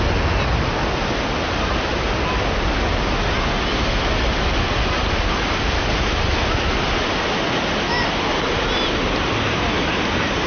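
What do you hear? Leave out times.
Sea surf washing onto a beach: a steady rush of breaking waves.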